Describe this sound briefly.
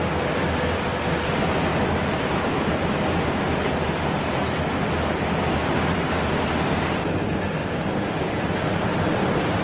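Rice mill machinery running: a steady, loud mechanical din with a low hum underneath.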